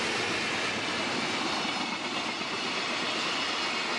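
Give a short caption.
A JR Freight container train passing close by behind an electric locomotive.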